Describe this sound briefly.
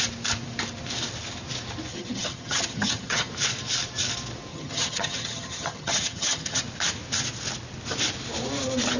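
Tarot cards being shuffled by hand.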